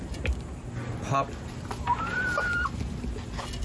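Domestic hens calling from their coop, with one drawn-out, level call about two seconds in.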